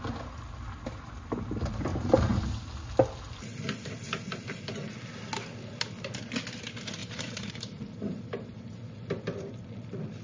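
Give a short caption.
Tteokbokki (rice cakes and fish cakes in sauce) sizzling in a nonstick frying pan while being stirred, with a spatula clicking and scraping against the pan.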